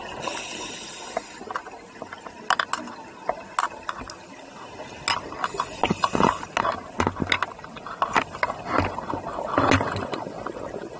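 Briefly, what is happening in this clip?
Underwater sound of scuba divers' exhaled bubbles.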